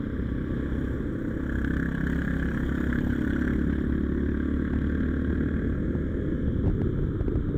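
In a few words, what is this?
motorcycle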